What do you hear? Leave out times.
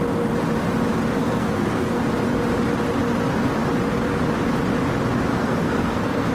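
Car wash tunnel dryer blowers running.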